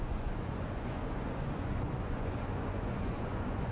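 Steady, loud background rushing noise with a low, even hum underneath, with no speech.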